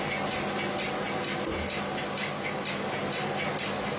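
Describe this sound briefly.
Kitchen pots and utensils clattering during cooking.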